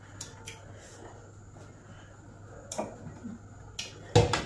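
A bowl being set down on a table: a few faint clicks, then a quick cluster of sharp knocks and clatter near the end.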